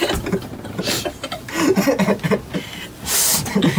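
People laughing, with indistinct voices and a short breathy hiss a little after three seconds in.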